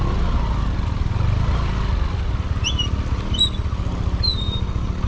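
Motorcycle engine running steadily, with a bird chirping a few times over it in the second half.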